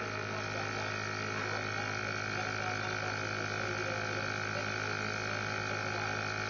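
BGA rework station running while it heats a laptop GPU chip for reflow: a steady hum with a constant high whine over it, and no clicks or changes.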